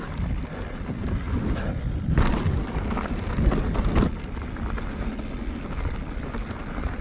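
Full-suspension mountain bike riding over a dirt and slickrock trail: steady wind rush on the helmet camera's microphone with tyre and drivetrain rattle, and a few sharp knocks as the bike hits bumps between about two and four seconds in.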